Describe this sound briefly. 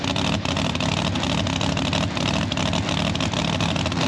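Chevy Nova no-prep drag car's engine idling loud and rough close by.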